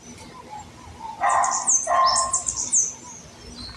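A short run of faint, high chirps, several quickly falling in pitch and one rising, from about one and a half seconds in for about a second and a half, over near silence: bird-like calls.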